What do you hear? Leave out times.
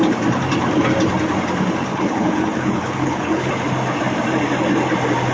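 Portable drum concrete mixer with a loading skip, its engine running steadily with a low hum.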